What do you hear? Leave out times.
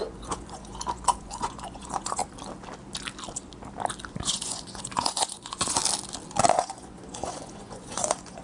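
Close-miked chewing and biting of cold spicy noodles with crunchy young radish greens and fried dumpling: wet mouth clicks and crunches.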